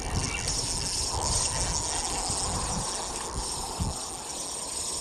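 Steady rushing wind and handling noise on the microphone, with low thumps, while a hooked bass is reeled in on a spinning reel.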